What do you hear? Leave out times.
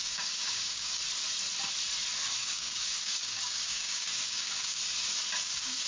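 Chicken pieces sizzling steadily as they are stir-fried and seared over high heat in a pan, with a few clicks and scrapes of the spatula against the pan.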